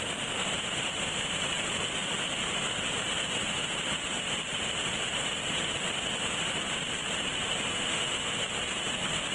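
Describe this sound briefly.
River water pouring over a curved dam weir and churning into foaming rapids below: a loud, steady rush of falling water that never lets up.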